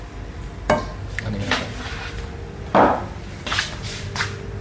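A stainless steel milk pitcher knocking on a wooden table as it is set down and handled: a few sharp knocks, the loudest, with a deep thud, about two and a half seconds in, and two softer ones near the end.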